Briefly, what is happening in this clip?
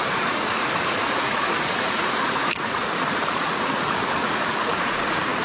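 Small mountain stream running over rocks and little cascades, a steady rushing of water.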